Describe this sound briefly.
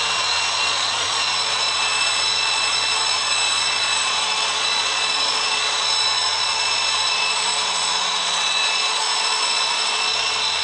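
Rupes Mini Bigfoot dual-action polisher with a microfiber compounding disc, running steadily with a steady whine. It is working compound into the painted alloy plenum in a compounding stage to remove paint defects.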